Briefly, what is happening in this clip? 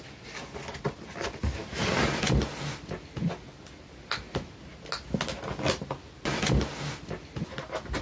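Cardboard box being opened and unpacked by hand: irregular rustling, scraping and clicking of cardboard flaps and packaging.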